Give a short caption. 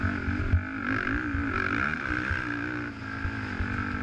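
Racing quad's engine at race throttle, its pitch rising and falling as the rider works the throttle and gears over the dirt track. Short knocks from the rough ground run through it.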